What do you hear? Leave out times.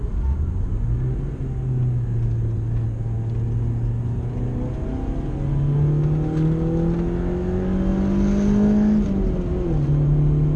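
BMW E36 3 Series engine heard from inside the cabin.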